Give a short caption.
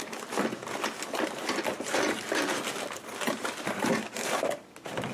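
Cardboard box and packaging rustling, scraping and crinkling as a boxed model train car is pulled out by hand.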